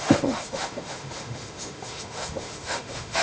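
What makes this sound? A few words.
paintbrush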